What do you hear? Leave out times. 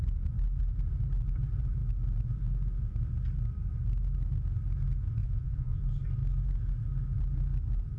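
Crew transfer vessel's engines running under way with a heavy, steady low rumble, a faint steady whine above it and light rattling clicks.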